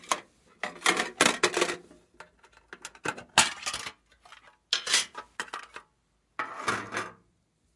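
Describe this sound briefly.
Hard plastic makeup case being handled and a makeup block pried out of it.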